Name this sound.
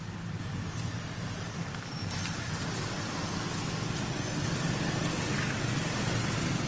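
road traffic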